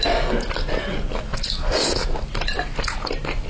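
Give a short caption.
Close-miked eating: thick saucy noodles slurped and chewed, with irregular crunchy bites and wet mouth clicks, and a few longer slurps spread through.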